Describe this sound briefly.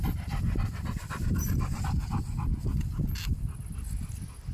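A German Shepherd-type dog panting while it walks on the lead, over a loud, uneven low rumble.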